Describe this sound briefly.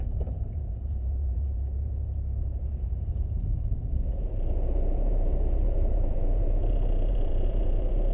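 Fishing boat's engine running with a steady low rumble.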